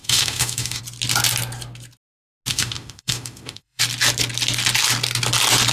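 Trading-card pack wrappers being torn open and crinkled by hand, in two bouts, the second longer and louder.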